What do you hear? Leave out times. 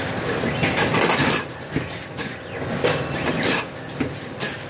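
IQ-HSL high-speed Petri dish filling machine and its bulk loader running.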